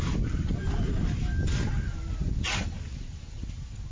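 Low rumble of wind buffeting the microphone, with three short scraping sounds spread through the first three seconds.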